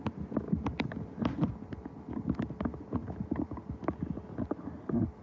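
Irregular clicks, taps and light knocks of handling noise as the recording camera is adjusted by hand.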